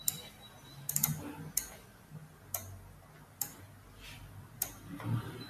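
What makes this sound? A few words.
computer mouse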